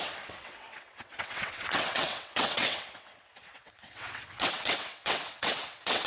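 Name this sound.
pistol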